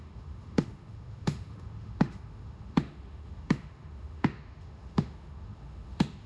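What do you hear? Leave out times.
Axe blows chopping into the trunk of a dead tree, a sharp knock with each strike.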